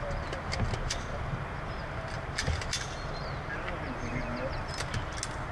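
A series of sharp clicks and taps: a few in the first second, the two loudest about two and a half and three seconds in, and more near the end. They sit over a steady low outdoor rumble, with faint high bird chirps.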